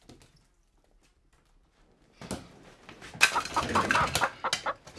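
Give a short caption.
A chicken squawking and clucking in agitated bursts, mixed with sharp knocks and clatter.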